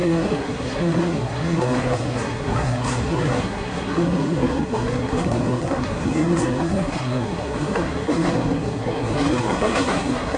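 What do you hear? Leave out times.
JR East 719 series electric train running along the line, heard from inside at the front of the cab. The wheels give a steady rumble on the rails, with scattered clicks from the rail joints.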